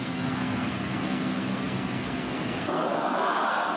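Many voices begin singing together about three seconds in, a choir or congregation starting a hymn with the sound blurred by the church's echo. Before that there is a steady low hum.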